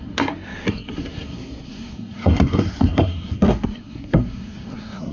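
Hollow knocks and clunks of gear being handled against a plastic kayak hull: a couple of light clicks, then a quick run of loud thumps about halfway through.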